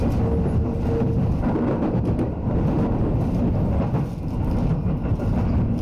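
Keio Line electric commuter train running along the track, heard from just behind the driver's cab: a loud, steady rumble of wheels and running gear. A humming tone rides over it and drops out about one and a half seconds in.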